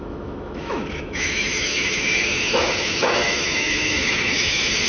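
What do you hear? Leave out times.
Pneumatic cutoff wheel cutting through the steel motorcycle frame tube.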